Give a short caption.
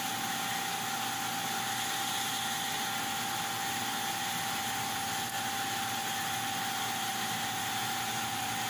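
CNC laser cutting machine running as it cuts a sheet: a steady mechanical drone of its fans and motion system with one constant mid-pitched whine over it.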